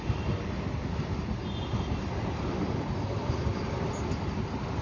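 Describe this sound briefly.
Vande Bharat Express electric multiple-unit train passing close by: a steady rumble of wheels on rail with rapid clicks over the rail joints.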